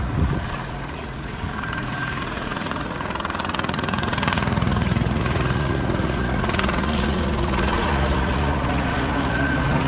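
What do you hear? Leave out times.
Helicopter circling overhead.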